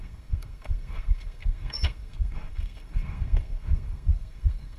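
A steady run of low, dull thumps, about three a second, with one sharp metallic click about two seconds in as the brass deadbolt and lever handle of a front door are worked.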